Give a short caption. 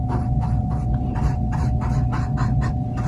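A large paintbrush stroking paint onto a stretched canvas.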